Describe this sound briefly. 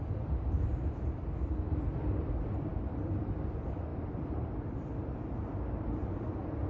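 MTR M-train electric multiple unit running through a tunnel, heard from inside the car: a steady low rumble of wheels and running gear on the track.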